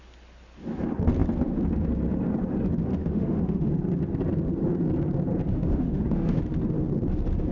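Thunderstorm with steady rain falling; about half a second in, a loud low rumbling starts suddenly and holds steady.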